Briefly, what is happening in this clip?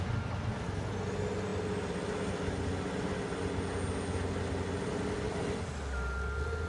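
Caterpillar 980 wheel loader's diesel engine working in a repeating cycle.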